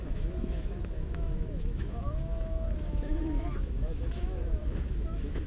Unnamed Road, Louth, UK - grey seals soundscape ...
grey seal soundscape ... parabolic ... grey seal pup call ... have repeated the track to get over the one minute length ...